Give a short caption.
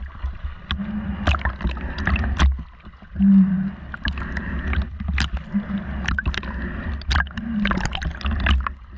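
Underwater sound of a snorkeler's camera beneath the surface over a coral reef: a muffled low rumble of moving water with frequent sharp clicks and crackles, and a few short low hums now and then.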